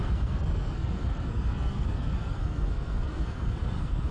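Strong wind buffeting the microphone in a steady low rumble, with the hiss of surf breaking against the breakwall behind it.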